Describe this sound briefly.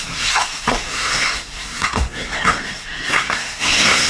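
A man breathing hard and unevenly under the strain of holding a forearm plank.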